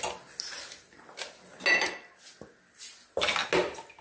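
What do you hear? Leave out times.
Kitchenware clattering: a stainless steel pot and dishes knocked and set down around a sink, in a series of separate clanks.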